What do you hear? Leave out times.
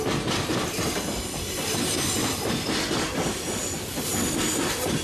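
Freight train's container wagons rolling past, wheels clattering rhythmically over the rails, with a faint high wheel squeal.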